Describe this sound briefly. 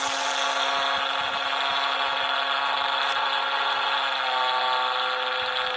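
Small RC plane's 200 W, 900 kV electric motor and propeller, close on the airframe.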